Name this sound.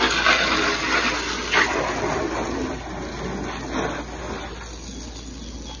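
hose spray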